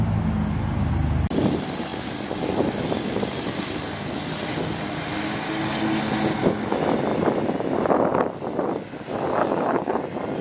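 Outdoor background noise. A low engine-like hum stops abruptly about one and a half seconds in, then a steady rushing noise with a few brief crackles follows.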